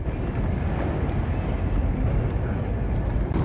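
A steady rushing noise in a large station, then about three and a half seconds in, the low steady hum of a ScotRail Class 170 Turbostar diesel multiple unit's underfloor diesel engine idling at the platform.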